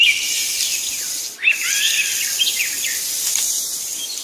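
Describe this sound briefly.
Small birds chirping and twittering in many short high calls.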